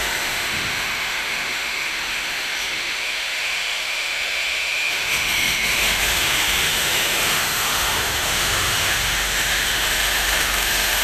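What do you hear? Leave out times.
Motorised power sprayer jetting termiticide liquid through its lance nozzle: a steady hiss of spray over the low running of the pump motor.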